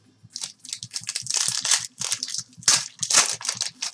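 Foil trading-card pack wrapper being torn open and crinkled by hand: a dense run of crackling rustles, loudest around the middle.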